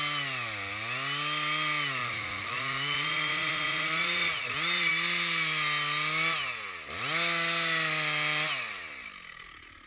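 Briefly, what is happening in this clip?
Petrol chainsaw cutting through a pine trunk at high revs, its pitch sagging as the chain bites into the wood.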